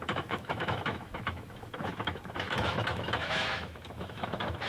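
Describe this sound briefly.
A wheeled cart pushed over rough dirt ground, its wheels and load rattling and clattering unevenly.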